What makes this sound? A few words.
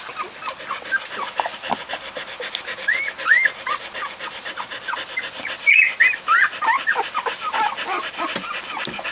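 puppy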